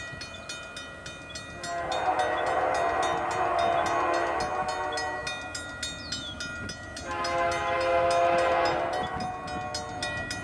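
Canadian Pacific locomotive's multi-note air horn sounding two long blasts and a short one, the grade-crossing warning, as the train approaches. Under it, the level-crossing bell rings steadily at about four strikes a second.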